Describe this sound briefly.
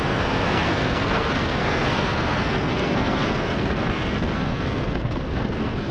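Wind noise buffeting the microphone of a motorcycle-mounted camera at road speed, over the steady running of the motorcycle engine held at an even pace.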